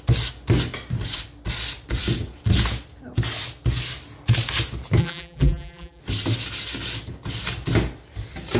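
Hand sanding of a thin laser-cut wooden frame with a small sanding pad: quick back-and-forth scraping strokes, about two to three a second, wearing the stain off the wood's edges to distress it.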